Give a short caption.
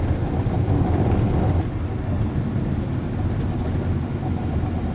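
Car driving on a gravel road, heard from inside the cabin.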